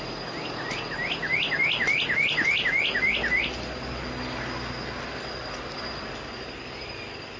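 Northern cardinal singing: a run of about ten quick, rising whistled notes, starting about half a second in and lasting about three seconds.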